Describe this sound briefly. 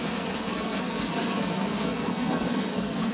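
Freight train rolling steadily past: a continuous rumble of steel wheels on rail, with a faint clickety-clack.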